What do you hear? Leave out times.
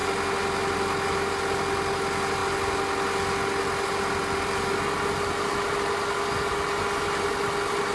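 Tracked skid steer's diesel engine running steadily, powering a hydraulic rock drill attachment as it drills into the ground, with a constant whine over the engine noise.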